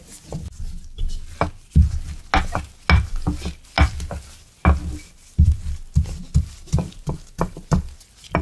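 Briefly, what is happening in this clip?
Wooden rolling pin rolling out whole wheat dough on a mat.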